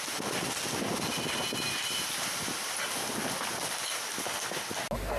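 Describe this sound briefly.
A galloping horse on turf.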